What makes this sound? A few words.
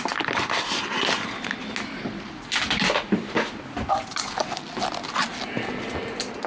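plastic packaging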